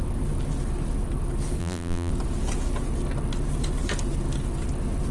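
Hands working deco mesh and pipe cleaners on a wreath frame: a few faint crinkles and clicks, the clearest about four seconds in, over a steady low hum.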